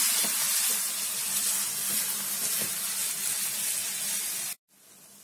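Chicken pieces frying over high heat in oil with onion and ginger-garlic paste, giving a steady, loud sizzle while being stirred in the pan. The sizzle cuts off suddenly near the end.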